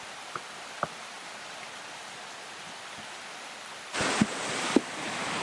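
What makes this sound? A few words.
rushing noise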